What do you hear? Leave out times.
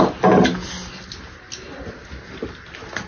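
Eating noises at a shared banana-leaf meal: scattered small clicks and smacks of chewing and of hands picking at the food.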